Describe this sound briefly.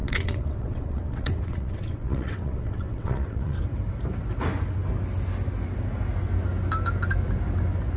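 A few scattered sharp clicks and light glassy clinks as the metal screw cap of a green glass soju bottle is twisted open and a glass shot glass is handled, over a steady low hum.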